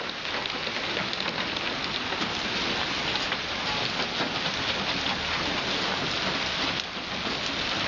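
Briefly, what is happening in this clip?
Heavy hailstorm with rain: a loud, dense, continuous pelting of hailstones hitting car bodies and the pavement.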